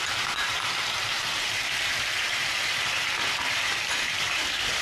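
Green paste of ginger, garlic, onion and green chilli sizzling steadily in hot oil with cumin seeds in a frying pan, with a sharp tap about half a second in.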